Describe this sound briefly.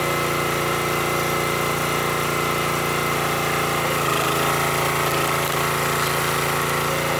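Small gas engine of a Black Diamond hydraulic log splitter running steadily.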